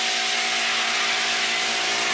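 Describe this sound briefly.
Pressure washer spraying water inside a steel smoker cabinet: a loud, steady hiss of the jet on the metal over the machine's steady hum.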